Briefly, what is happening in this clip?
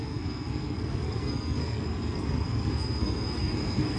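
A diesel locomotive hauling a passenger train approaches.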